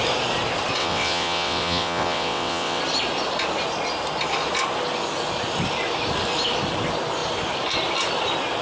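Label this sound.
ambience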